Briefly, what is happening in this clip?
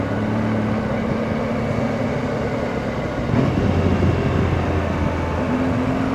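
BMW R1200GS Adventure's flat-twin boxer engine running on the move, its pitch rising and falling with the throttle.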